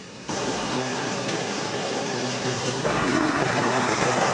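John Deere ride-on lawn mower engine running steadily, its sound jumping up suddenly about half a second in and again about three seconds in.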